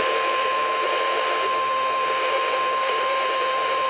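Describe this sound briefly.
NOAA Weather Radio warning alert tone: one steady high tone of about 1050 Hz, sounding through a weather alert radio's speaker over an even radio hiss. It is the attention signal that comes before a broadcast warning message, here a severe thunderstorm warning.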